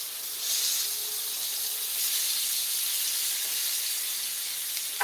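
Bone-in pork chop searing in hot oil on a griddle pan, a steady sizzling hiss as tongs shift it around in the fat. A short high-pitched sound cuts in just before the end.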